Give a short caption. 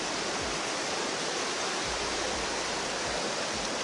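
Fast-flowing mountain river rushing over rocks and rapids: a steady, loud rush of water.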